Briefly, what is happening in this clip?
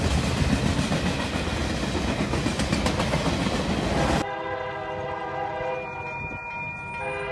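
Union Pacific SD70ACe diesel locomotive leading a manifest freight, sounding its Nathan K5LLA five-chime air horn in the long-long-short-long grade-crossing pattern as it approaches.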